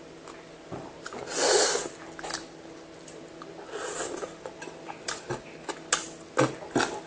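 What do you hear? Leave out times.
Close-up mouth sounds of eating by hand: chewing of fried tilapia and rice with sautéed mustard greens, coming in short irregular bursts.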